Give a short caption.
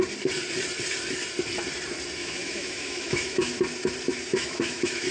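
Tomato-onion masala simmering in an aluminium pot, a steady low sizzling hiss.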